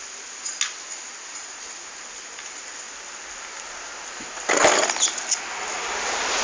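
Puppy eating dry kibble from a metal bowl: a sharp click about half a second in, then a burst of loud clinks and knocks about four and a half seconds in.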